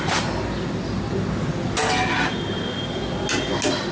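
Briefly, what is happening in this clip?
Several sharp metal clinks and clanks from a steel pot lid and steel pot tongs handled over a steel kadai, a few of them ringing briefly.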